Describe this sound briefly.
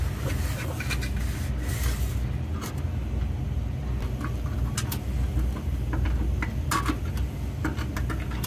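Scattered light metallic clinks and taps from hand tools and parts being handled under a car while a crossmember is lined up for its bolt. A steady low hum sits underneath.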